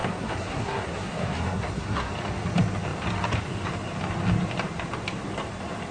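OO gauge model locomotive in Colas Rail Freight livery running over the layout's track and points: faint, irregular clicking of its wheels over rail joints, over a low hum.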